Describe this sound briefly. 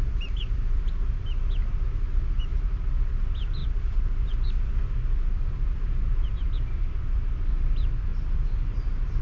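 Scattered short, high bird chirps over a steady low rumble.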